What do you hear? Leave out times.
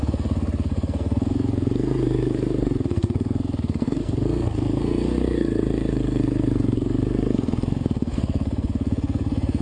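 Dirt bike engine running steadily at low revs, its pitch rising and falling again and again with the throttle.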